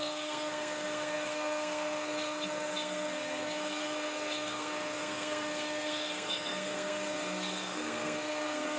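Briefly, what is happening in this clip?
CNC router spindle running with a 60-degree V-bit, cleaning up the edges of raised letters carved into a wooden sign. A steady whine with a rasp of cutting that comes and goes.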